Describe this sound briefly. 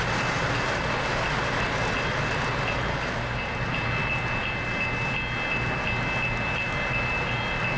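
O-gauge model freight train rolling past on its track.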